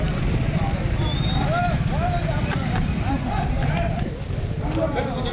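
Several men's voices talking over one another in a street crowd, not picked up as words, over a steady low rumble. There is one sharp click about two and a half seconds in.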